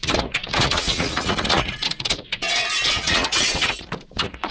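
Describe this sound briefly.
Two loud runs of crashing and clattering.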